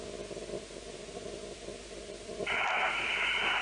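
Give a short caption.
Steady low hum.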